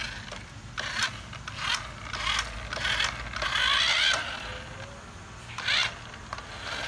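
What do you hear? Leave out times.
Small electric gear motors of a toy RC excavator running in short bursts as its arm and bucket move.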